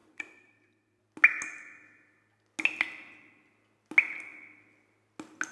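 Sparse chime notes over the closing title: short pinging strikes, single or in pairs, about every second and a half, each ringing briefly and fading away.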